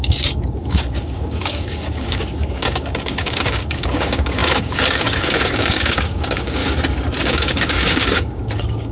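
Close-up chewing of food from a burrito bowl: irregular crisp crunching, clicks and smacks from the mouth, over a low steady hum.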